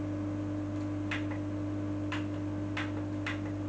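Buttons on a YC Onion Pudding V2 pocket RGB LED light clicking five times at uneven intervals as its colour modes are switched, over a steady low hum.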